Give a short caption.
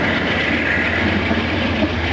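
Amtrak passenger coaches rolling past as the train pulls out of the station: steady wheel-on-rail rumble with light clicking over the rail joints, under a constant low hum.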